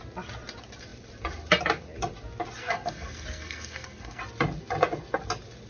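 Butter sizzling in a hot frying pan while a utensil stirs and scrapes the pan, with clusters of sharper scrapes and knocks about a second in and again about four seconds in.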